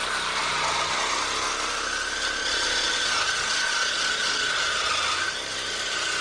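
Reciprocating saw cutting through a steel steering knuckle, a loud steady buzz that stops briefly near the end, runs again for a moment, then cuts off.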